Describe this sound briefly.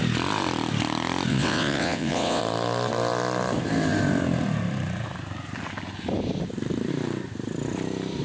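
Apollo 125cc pit bike's single-cylinder four-stroke engine revving hard and falling back again and again as the rider pops wheelies, its pitch climbing and dropping with the throttle.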